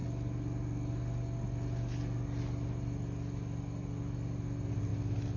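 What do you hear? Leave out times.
A steady low hum with a constant high-pitched tone above it, unchanging throughout.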